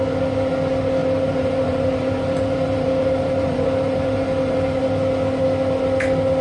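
Steady mechanical hum made of several constant tones, from a machine running in the room. A single light click comes about five and a half seconds in.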